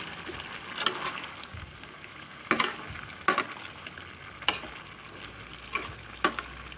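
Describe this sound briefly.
Chicken gizzards, liver and long beans sizzling in soy sauce in an aluminium pan, stirred with a spatula that knocks and scrapes against the pan in sharp, irregular clacks, about eight of them.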